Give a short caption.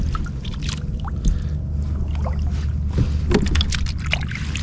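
Handling sounds in a fishing kayak: a few sharp knocks and light water splashing and dripping over a low steady rumble.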